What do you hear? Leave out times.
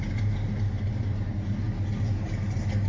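1964 Chevelle SS's 283 cubic-inch small-block Chevrolet V8, fitted with the 350-horsepower Corvette camshaft (GM 3863151), idling steadily. The engine is freshly rebuilt, its cam just broken in and tuned.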